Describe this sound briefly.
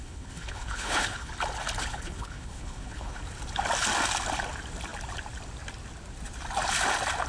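Water sloshing and splashing in three short bursts as legs in waders wade through shallow, weedy marsh water, over a faint steady low rumble.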